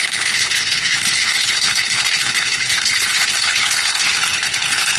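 Robotic fish toy's small motor running non-stop with a fast, steady, high-pitched rattling buzz; it is stuck on and will not switch off.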